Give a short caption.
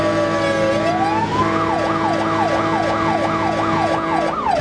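Fire engine's siren heard from inside the cab.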